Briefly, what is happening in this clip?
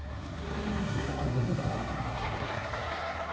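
Two Class 37 diesel locomotives, double-heading a passenger train, approach and pass at speed under power, their English Electric V12 engines working hard.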